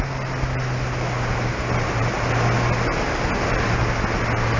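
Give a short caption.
Spec Racer Ford Gen3 race car's engine heard from the cockpit at racing speed.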